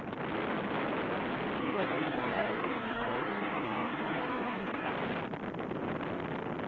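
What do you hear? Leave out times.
Wind buffeting the camera's microphone during a tandem paraglider flight: a loud, steady rush of air.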